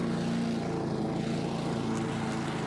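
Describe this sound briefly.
Husqvarna push lawn mower's Honda engine running steadily at a fast speed, a little quick by the owner's reckoning, as the mower is pushed across the lawn mulching leaves.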